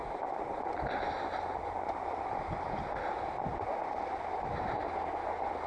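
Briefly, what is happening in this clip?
Northrock XC00 fat-tire bike rolling through fresh snow: a steady crunching rumble from the wide tyres, with many small clicks and rattles from the bike.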